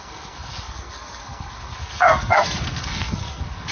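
A young Kooikerhondje puppy gives two quick, high, falling yaps about two seconds in, over a low rumbling noise.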